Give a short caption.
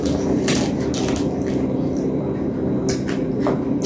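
Close-up eating sounds: many quick wet clicks and squishes from chewing, lip-smacking and fingers mixing rice with curry. A steady low hum runs underneath.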